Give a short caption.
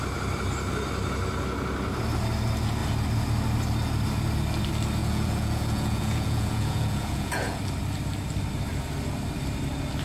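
Diesel engine of a large Caterpillar forklift running steadily.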